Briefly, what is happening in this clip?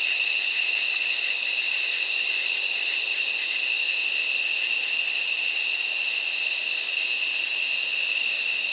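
A chorus of katydids calling at night: a steady, unbroken high-pitched drone.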